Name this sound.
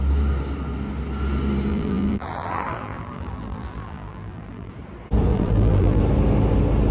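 truck engine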